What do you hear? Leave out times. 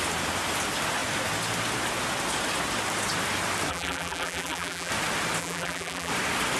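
Steady, heavy rain falling on surfaces.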